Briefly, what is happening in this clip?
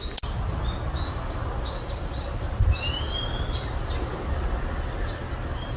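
Wild birds chirping and calling in woodland.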